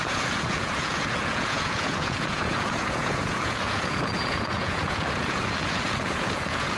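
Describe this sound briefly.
Steady rush of wind in a snowstorm.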